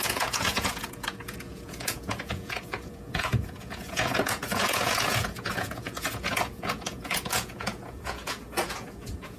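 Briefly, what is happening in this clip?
Crinkling of a plastic stand-up pouch and irregular light clicks and scrapes as brown sugar substitute is scooped out and tipped into a small glass bowl of ketchup. The rustling comes in several short spells.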